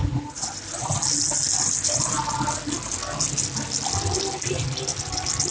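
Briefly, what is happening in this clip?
Cookware clatter while cooking a curry: scattered sharp clinks and knocks of utensils against a pan and its glass lid.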